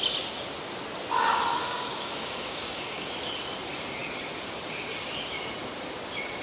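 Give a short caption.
Forest birds calling and singing over a steady background hiss.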